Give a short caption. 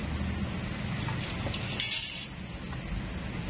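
Metal kickstarter gear and coil return spring being handled and seated in a scooter's crankcase cover.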